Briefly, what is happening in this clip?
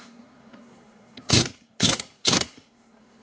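Pneumatic impact wrench tightening a motorcycle countershaft sprocket nut in short bursts.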